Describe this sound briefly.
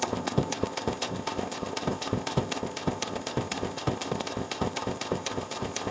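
Brother Innov-is V5 computerized sewing machine stitching fleece at a fast, steady rate.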